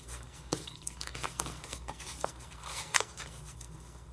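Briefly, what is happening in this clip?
Paper stickers being peeled from their backing sheet and pressed onto a planner page: scattered light paper crackles and taps.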